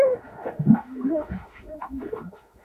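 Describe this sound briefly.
People's wordless calls and squeals.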